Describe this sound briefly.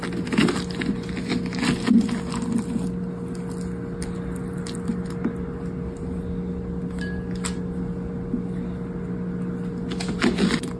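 A kitchen utensil scraping and scooping the wet, stringy pulp and seeds out of a hollowed pumpkin.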